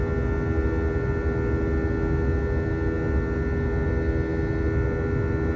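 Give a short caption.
Steady cabin drone of an Airbus A320-232 with IAE V2500 engines, heard from a forward window seat: a low rumble with several steady humming tones over it.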